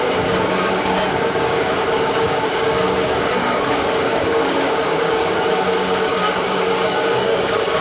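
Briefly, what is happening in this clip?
Automatic band-saw cotton roll cutting machine running, its blade slicing a cotton roll into discs. It makes a steady mechanical drone with a constant whine.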